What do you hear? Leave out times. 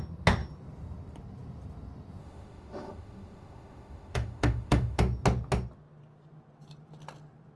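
Hammer tapping pressure-treated wood shims in between a door jamb and its framing. There are three runs of sharp taps.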